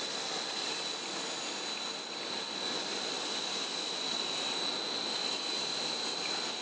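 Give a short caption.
Aluminium-plastic composite pipe extrusion line running: a steady rushing machine noise from its motors and pumps, with a constant high whine.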